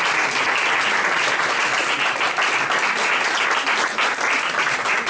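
Audience applause: many people clapping together, loud and steady.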